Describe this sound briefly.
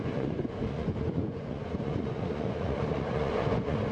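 Container freight train rolling along the track, a steady rumble with a humming tone and some wheel clatter.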